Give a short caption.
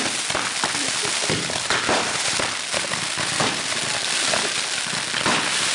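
Several handheld Roman candles firing at once in a dense, continuous barrage of pops and crackle.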